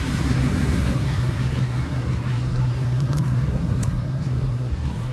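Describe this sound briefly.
A vehicle engine running with a steady low hum.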